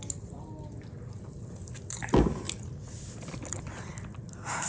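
Biting and chewing a chocolate-coated peanut butter wafer bar close to the mouth, with small crunches and one loud sharp knock about two seconds in.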